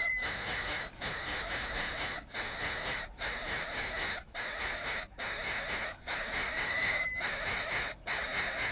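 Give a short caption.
Greater coucal nestling hissing.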